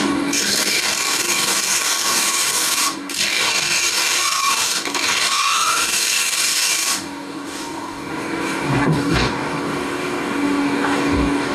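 Spindle gouge cutting the top rim of a bowl blank spinning on a Neureiter Twister XL wood lathe: the cut is a loud steady hiss in two passes, with a short break about two and a half seconds in, and it stops about six and a half seconds in. The lathe then runs on with a steady hum, and a few knocks come near the end as the tool rest is moved.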